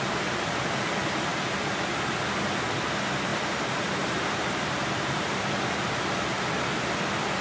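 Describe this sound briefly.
Airliner cabin noise at cruising altitude.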